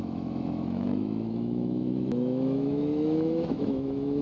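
Kawasaki Z H2's supercharged inline-four engine pulling away and accelerating. Its pitch climbs steadily, drops briefly for an upshift about three and a half seconds in, then climbs again.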